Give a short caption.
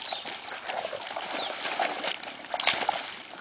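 Bulldogs wading and splashing through a shallow, duckweed-covered pond, with the dogs' own snuffling.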